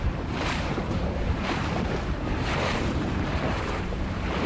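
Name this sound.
wind and water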